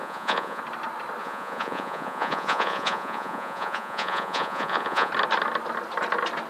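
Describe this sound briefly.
Small-gauge railway carriage running along the track: wheels clicking over rail joints and points.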